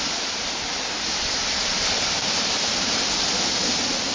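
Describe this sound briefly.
Small Baltic Sea waves breaking on a sandy beach.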